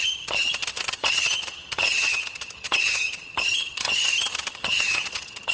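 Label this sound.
firework barrage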